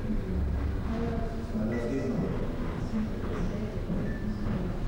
walk, wooden floor and sonic scape at Museen Dahlem, "Probebühne 1", small talks
Berlin, Deutschland, European Union, 19 May 2013